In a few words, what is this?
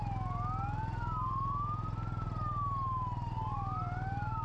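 siren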